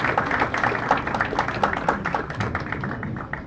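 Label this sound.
applause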